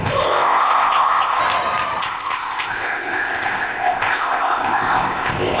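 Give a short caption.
A basketball being dribbled on a gym floor amid players' and spectators' voices.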